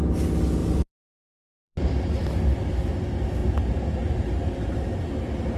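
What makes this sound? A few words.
train door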